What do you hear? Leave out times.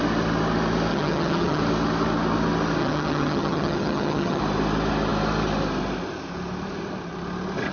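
JCB 3DX backhoe loader's diesel engine running steadily.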